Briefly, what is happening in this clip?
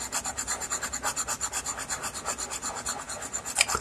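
Pastel pencil scratching across textured pastel paper in rapid, short shading strokes.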